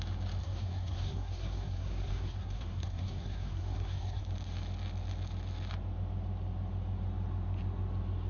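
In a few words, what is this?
welding arc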